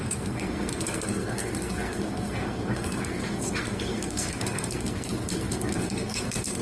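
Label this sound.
kitten paws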